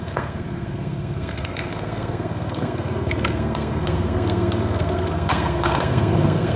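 Scattered light clicks and rustles as multimeter test leads and a washing machine's wiring are handled, over a low steady hum.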